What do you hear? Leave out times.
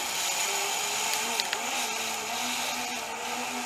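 Zipline trolley pulleys rolling along a steel wire cable.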